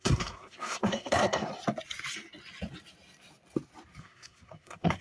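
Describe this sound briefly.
A hand tool worked against cardboard packaging on a tabletop, standing in for a bone folder to crease it: scattered knocks and taps with a stretch of scraping.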